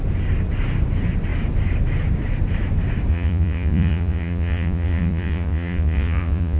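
A cloth rag scrubbed rapidly back and forth across the mesh of a screen-printing screen, wiping ink off it, in a steady rasping rhythm of about four strokes a second that stops near the end.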